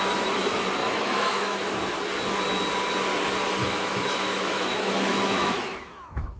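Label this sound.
hair dryer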